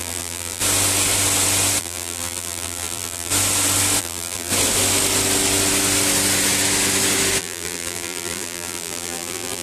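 Steady hum of running machinery with a constant hiss; a new hum tone comes in about halfway through.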